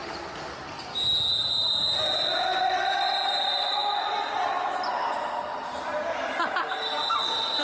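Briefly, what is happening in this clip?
Indoor basketball game echoing in a gym hall: ball bouncing, players moving and voices.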